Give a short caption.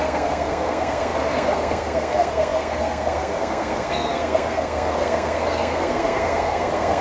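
Steady outdoor background noise at the waterside, with a few faint short high chirps.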